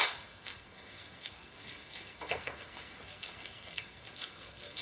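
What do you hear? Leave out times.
Scattered clicks and knocks from handling and adjusting a small tripod shooting rest: its cradle and leg parts tapping and snapping.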